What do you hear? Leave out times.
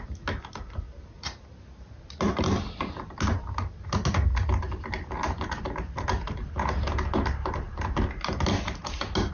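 Irregular light clicks and taps from a small screwdriver turning the screw terminals of a small plastic adapter, clamping power wires into them.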